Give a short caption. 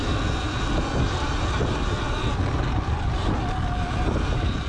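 Surron Light Bee electric dirt bike ridden off-road: heavy wind rumble on the microphone.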